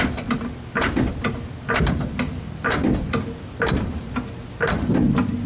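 Short bursts of metallic ratcheting clicks, repeating about once a second.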